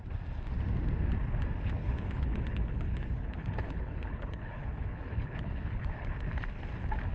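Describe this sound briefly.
Wind buffeting the microphone on a moving full-suspension 2016 Trek EX9 29 mountain bike, a steady rush of noise with scattered clicks and rattles from the bike over the trail.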